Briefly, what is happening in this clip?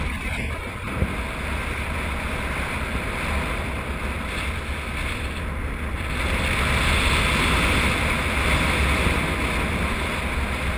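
Wind rushing over the microphone of a paraglider pilot's camera in flight: a steady rush of air that swells and fades several times.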